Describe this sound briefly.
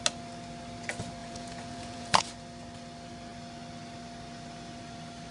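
A few light clicks and taps from cardboard boxes of savoury being handled.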